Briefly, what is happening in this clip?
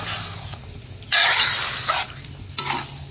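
Wooden spoon stirring a thick soya bean and tomato stew in a large aluminium pot: three wet, scraping strokes.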